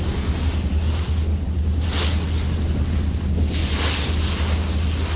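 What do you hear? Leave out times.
Wind on the microphone and the wash of sea waves over a steady low hum.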